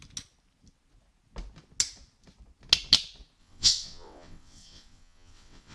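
Small hard objects handled on a workbench: four sharp clicks, the second and third close together, over a steady faint background.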